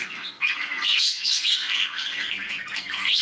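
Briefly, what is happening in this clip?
Pet budgerigars chattering continuously, with frequent short, sharp squawks.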